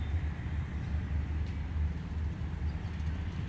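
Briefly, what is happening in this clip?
Diesel railcar engine running steadily as the railcar pulls away along the track, a low, even sound throughout, with a few faint ticks above it.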